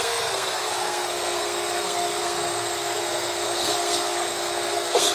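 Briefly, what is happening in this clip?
Electric motor of a model airplane spinning its propeller.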